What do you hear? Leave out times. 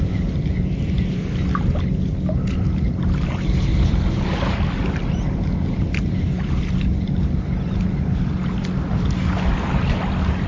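Spinning reel being cranked steadily on a jig retrieve, under a steady low rumble of wind on the microphone.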